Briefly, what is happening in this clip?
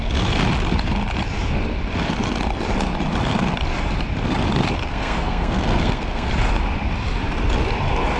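Wind buffeting the microphone over the steady rumble of inline skate wheels rolling on rough, cracked asphalt.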